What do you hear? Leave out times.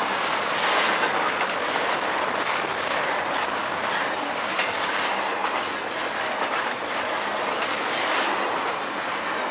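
CSX double-stack intermodal freight train rolling past close by: a steady rush of steel wheels on rail with frequent clicks as the well cars go by.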